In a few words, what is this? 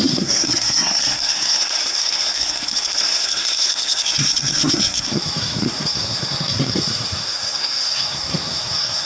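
rolling wheels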